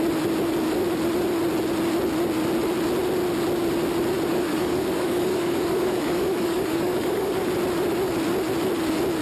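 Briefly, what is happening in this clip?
BMW F800GS's 798 cc parallel-twin engine running under way with wind noise rushing past.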